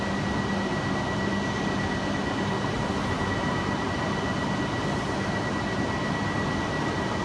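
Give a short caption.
Shinkansen train, an E5 and E3 coupled pair, drawing to a stop and standing at the platform with its equipment running: a steady even noise.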